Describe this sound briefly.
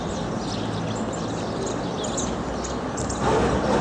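Bohemian waxwings calling: many short, high, thin trills scattered throughout, over a steady background noise.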